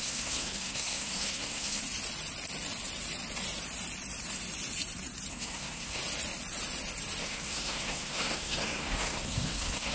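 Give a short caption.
A jet of water spraying onto a dense bed of mint plants, a steady rush and patter of water on leaves.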